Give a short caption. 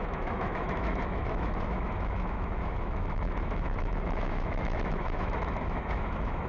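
Passenger train rolling past, a steady loud rumble of its cars and wheels on the rails.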